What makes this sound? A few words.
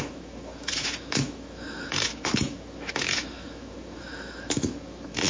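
spoon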